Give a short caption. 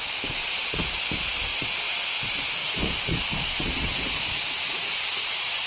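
Steady hiss of a recording in a quiet room, like a camera microphone's own noise turned up, with faint scattered clicks and knocks.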